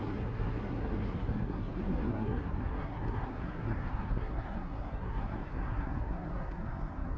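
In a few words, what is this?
motorcycle engine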